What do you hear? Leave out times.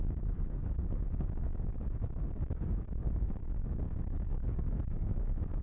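Wind buffeting the microphone of an outdoor nest camera: a loud, steady low rumble.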